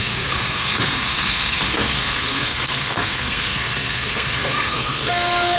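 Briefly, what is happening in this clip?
Sliced liver and onions sizzling in a stone-coated wok while being stirred with wooden chopsticks, with a few clicks of the chopsticks against the pan.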